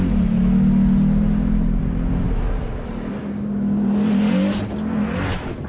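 A vehicle engine running, with a surge in level near the end.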